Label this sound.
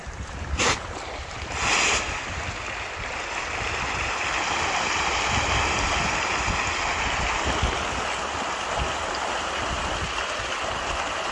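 fish splashing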